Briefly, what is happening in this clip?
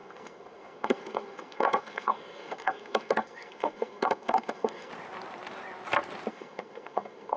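A knife cutting into a wooden pole: irregular sharp clicks and knocks, in two busy clusters, as notches are carved in the pole.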